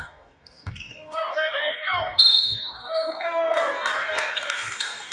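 Basketball being dribbled on a hardwood gym floor, the bounces repeating as low thumps, with voices and crowd noise carrying through the gym. A brief high steady tone sounds about two seconds in.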